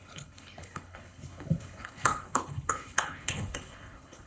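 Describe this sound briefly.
Shih Tzu puppy's claws clicking and tapping on a wooden tabletop as she steps and turns.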